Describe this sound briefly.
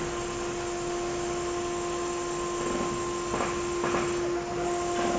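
Multicam 304 M Series CNC router's spindle running with a steady whine while the bit cuts a clear plastic sheet, the cutting noise coming and going.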